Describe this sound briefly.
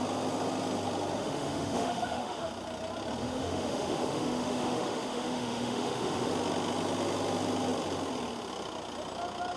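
Case 770 backhoe loader's diesel engine revving up and dropping back over and over as it works the loader bucket.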